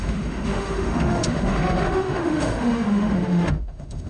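Car running, heard from inside the cabin: a steady low rumble with a pitched tone that rises and falls, then drops away before everything cuts off abruptly near the end.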